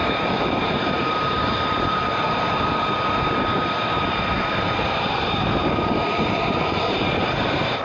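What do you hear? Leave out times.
F-35's single Pratt & Whitney F135 turbofan at taxi power: a steady high whine in several pitches over a broad rushing noise.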